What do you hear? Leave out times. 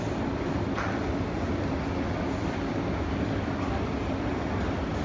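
Long subway escalator running: a steady low mechanical hum and rumble from its drive and moving steps.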